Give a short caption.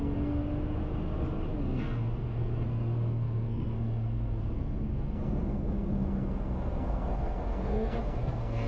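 BMW 335i's twin-turbo N54 straight-six, fitted with upgraded turbos, heard from inside the cabin at highway speed.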